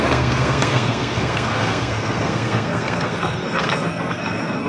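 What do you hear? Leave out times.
Oxy-acetylene gas welding torch flame hissing steadily on a copper sheet butt joint, with scattered small crackles and a steady low hum underneath.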